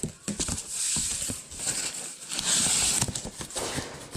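Cardboard moving boxes being handled: irregular knocks and bumps as a box is shifted, with two longer stretches of cardboard scraping and rustling as the flaps are pulled open, about a second in and near the three-second mark.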